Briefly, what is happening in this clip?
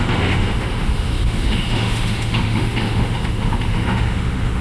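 A steady low engine rumble under outdoor hiss.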